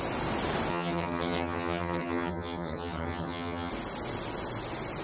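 Automatic rotary bottling machine running, its star wheels carrying plastic bottles, with a steady rushing mechanical noise that eases slightly about two seconds in.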